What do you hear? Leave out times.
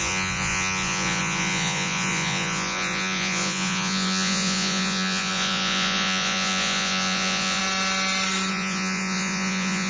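Electric palm sander running continuously, its pad rubbing along a hardwood decking board to smooth down a glue-filled crack. The motor hum stays steady but shifts slightly in pitch a few times.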